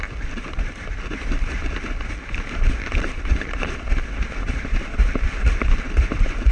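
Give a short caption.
Handling noise from a camera strapped to a running dog's back: rapid, uneven low thumps as the mount jolts with each stride, over a steady hiss.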